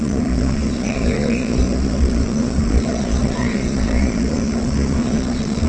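A steady low hum over a low rumble, with a bird calling short rising notes, mostly in pairs, about every two to three seconds.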